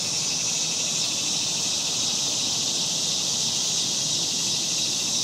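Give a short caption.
Steady high-pitched insect chorus, an even summer buzz with no breaks.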